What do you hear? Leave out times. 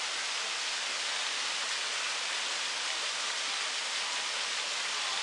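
Steady rushing noise, even and unbroken, with no parrot calls standing out.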